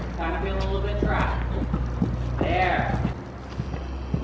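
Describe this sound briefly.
Hoofbeats of a horse cantering on the dirt footing of an indoor riding arena, a run of soft irregular thuds, with short bursts of voices talking between them.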